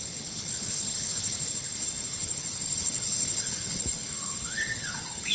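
Steady high-pitched buzz of insects, with a few short whistled bird calls near the end, the loudest a quick rising-and-falling call just before the buzz fades.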